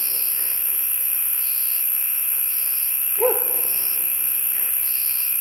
三角崙, Yuchi Township, Nantou County - Night in the woods
Frogs chirping, Sound of insects, Dogs barking
Zoom H2n MS+XY
19 April 2016, ~19:00